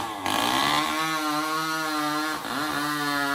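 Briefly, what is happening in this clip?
Two-stroke chainsaw cutting rain tree (trembesi) limbs at full throttle, its pitch sagging and wavering under load.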